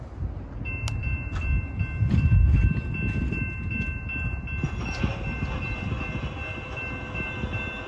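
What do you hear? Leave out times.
Approaching freight train's low rumble, with a steady high ringing tone for the first two-thirds.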